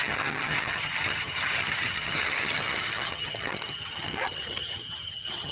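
Rustling and handling noise of hands working among leaves and a bag, loudest in the first half, with a few light clicks later. Under it runs a steady high-pitched drone of night insects.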